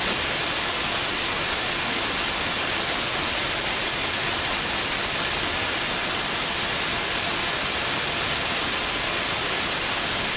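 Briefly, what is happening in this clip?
Loud, steady static hiss with a few faint steady tones buried in it, unchanging throughout, with no voice or other sound coming through.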